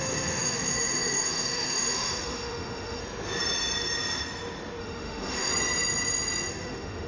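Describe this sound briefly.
Renfe Avlo high-speed train rolling slowly into an underground station, its wheels squealing on the rails over a steady rumble.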